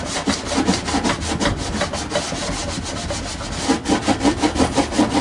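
Norwex EnviroCloth, a microfibre cloth with a scrubby patch, scrubbed hard back and forth over the inside of a microwave, about four or five rubbing strokes a second.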